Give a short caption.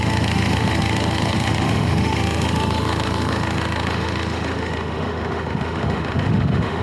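David Brown 1200 tractor engine running steadily at idle.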